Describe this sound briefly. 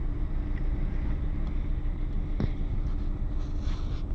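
Inside a Suzuki Alto crawling in traffic: a low, steady engine and road hum heard through a dashboard camera's microphone.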